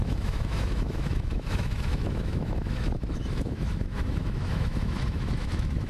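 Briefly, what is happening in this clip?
Vintage tractor engine running steadily under load while pulling a mounted plough through stubble.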